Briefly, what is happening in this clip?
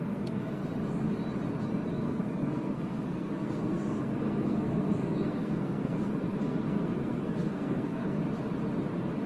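Steady road and tyre noise inside the cabin of a Renault ZOE electric car driving at speed, with no engine sound.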